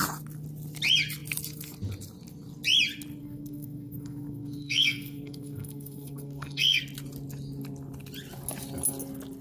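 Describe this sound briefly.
Dogs crunching and chewing raw asparagus stalks.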